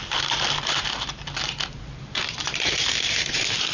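Baking paper crinkling and rustling as it is pressed around the inside of a perforated metal tart ring, with a brief lull about halfway through.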